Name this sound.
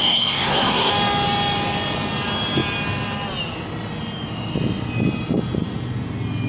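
RC airplane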